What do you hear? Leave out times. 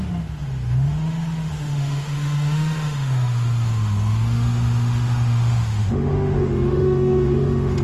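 Side-by-side UTV engines revving up and down repeatedly as they crawl up a steep rock ledge.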